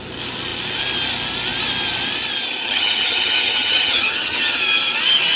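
A thread tap cutting into a bolt hole in an aluminium motorcycle cylinder head, with a high whine that wavers up and down, grows louder past the middle and rises near the end. The hole is being re-tapped to take an M6x1 Helicoil insert, repairing a stripped thread.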